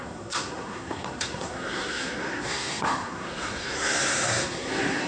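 A person sniffing and breathing hard through the nose, from the burn of hot chillies, with a few light clicks of a spoon and a plastic ice-cream tub set down on the table.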